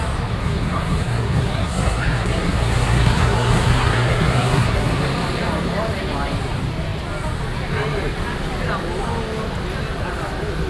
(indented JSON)
{
  "title": "龍興市場, Banqiao Dist., New Taipei City - Old street market",
  "date": "2017-08-25 11:45:00",
  "description": "Walking through the Traditional Taiwanese Markets, Traffic sound, vendors peddling, Binaural recordings, Sony PCM D100+ Soundman OKM II",
  "latitude": "25.00",
  "longitude": "121.44",
  "altitude": "17",
  "timezone": "Asia/Taipei"
}